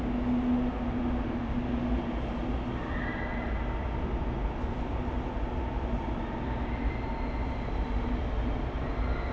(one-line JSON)
{"title": "berlin, littenstr. - diffuse sound field in courtyard 2011", "date": "2011-12-22 21:15:00", "description": "backyard revisited together with Peter Cusack. this is one of my seasonal favourite places. have to go there in spring too.\n(tech note: SD702, rode nt1a AB 60cm, mics pointing to the buildings)", "latitude": "52.52", "longitude": "13.41", "altitude": "41", "timezone": "Europe/Berlin"}